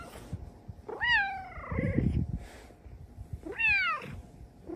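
Bengal cat meowing four times in high, bending calls: a short one at the start, a longer drawn-out one about a second in that rises and then falls, another near four seconds, and one at the end.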